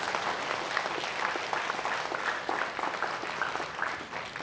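Audience applauding, the clapping breaking out suddenly and dying away near the end.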